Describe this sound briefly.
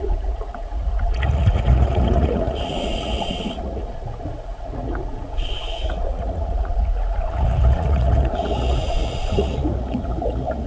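Scuba diver breathing through a regulator underwater.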